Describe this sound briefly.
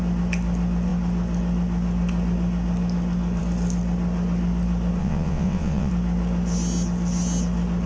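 A steady low hum, with faint scattered clicks and soft squishy chewing of someone eating a hash brown with her mouth closed.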